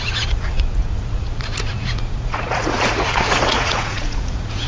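Steady low hum aboard a fishing boat, with faint scattered clicks and light splashy noise over it.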